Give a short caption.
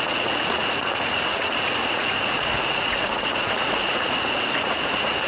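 Rain falling steadily.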